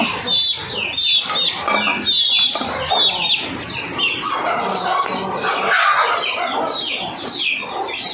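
Chickens calling nearby, many short high cheeps a few times a second with a louder cluck about five and a half seconds in, over soft scraping of thick wet rice paste being scooped off a stone grinder by hand.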